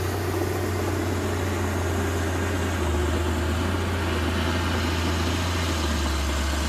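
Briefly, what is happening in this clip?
Heavy diesel engine of earthmoving machinery running steadily with a deep, even drone.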